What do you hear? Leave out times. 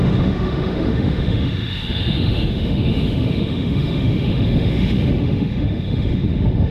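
John Deere tractors running under load while pulling trailed mowers through grass, a steady, dense low engine drone with the mower running.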